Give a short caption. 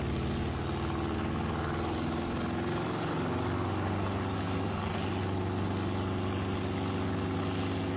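Enstrom F-280FX helicopter's four-cylinder piston engine and main rotor running on the ground, a steady engine note.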